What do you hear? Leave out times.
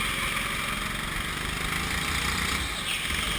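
Go-kart engine running under throttle, its pitch rising and falling through the corners, heard from onboard the kart.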